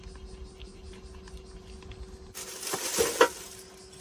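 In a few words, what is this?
chopsticks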